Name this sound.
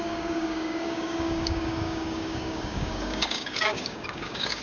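barrier motor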